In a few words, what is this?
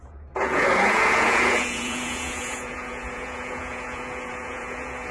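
blender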